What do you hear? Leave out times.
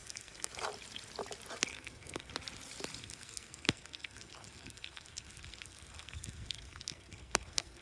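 Pot of water with chips part-boiling over an open wood fire, bubbling steadily, with scattered sharp pops and crackles throughout.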